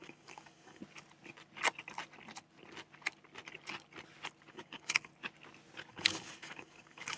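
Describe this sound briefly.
Close-up chewing and biting of a slice of momo pizza: irregular crunchy clicks and wet mouth sounds, a few sharper crunches among them, over a faint steady hum.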